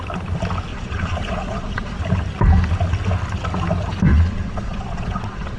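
Canoe paddles dipping and pulling through canal water, with trickling and dripping. Two sharp knocks of a wooden paddle striking the canoe's side come about two and a half and four seconds in.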